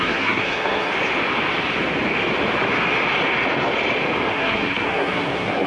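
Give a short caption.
Boeing 737-800 airliner's CFM56-7B turbofan engines on final approach: steady jet engine noise with a high whine, slowly growing louder as the plane descends toward the runway.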